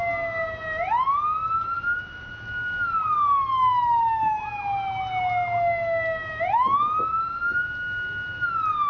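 Police car siren on a slow wail. Twice the pitch climbs over about a second and a half, holds high for a moment, then slides slowly back down.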